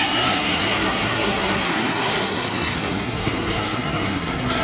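The four Pratt & Whitney F117 turbofan engines of a C-17A Globemaster III at takeoff power as it climbs away from a short takeoff: a steady jet roar with a faint high whine.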